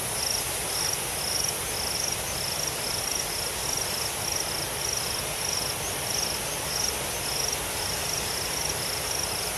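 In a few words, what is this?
insect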